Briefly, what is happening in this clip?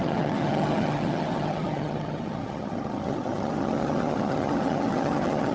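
Class 47 diesel locomotive's Sulzer twelve-cylinder engine running, with the coaches rolling over the rails as the train comes into the platform.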